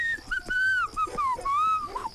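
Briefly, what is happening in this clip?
A person whistling a tune: a string of short notes that glide up and down, one clear pitch at a time.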